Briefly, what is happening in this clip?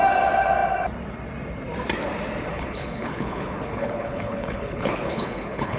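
Tennis rally.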